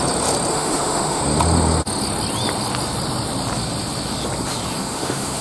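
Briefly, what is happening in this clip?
Insects trilling steadily in two unbroken high tones, with scattered footsteps on the ground.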